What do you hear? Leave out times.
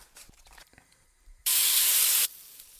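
Food-preparation sounds.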